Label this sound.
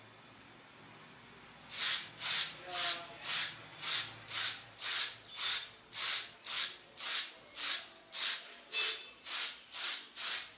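spray paint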